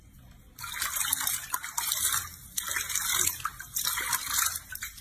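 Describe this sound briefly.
Water splashing and sloshing in a washbasin as a baby monkey is scrubbed and washed, with a few sharp knocks.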